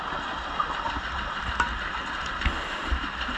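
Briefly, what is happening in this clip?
Underwater ambience heard through a diver's camera housing: a steady hiss and low rumble, with a few faint clicks.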